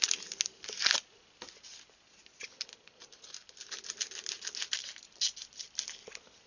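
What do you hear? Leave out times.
A foil trading-card booster pack wrapper being torn open and crinkled in the hands, in several bouts of crackling rustle with short pauses between.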